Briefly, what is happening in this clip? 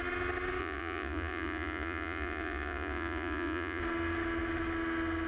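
Sport motorcycle engine at high revs under hard acceleration, heard through an onboard camera with heavy wind rumble.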